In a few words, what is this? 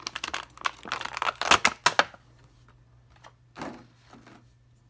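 plastic bag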